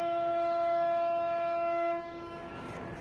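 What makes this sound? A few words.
ship horn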